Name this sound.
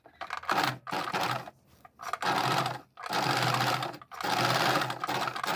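sewing machine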